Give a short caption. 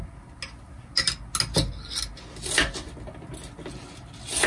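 Knife chopping vegetables on a plastic cutting board.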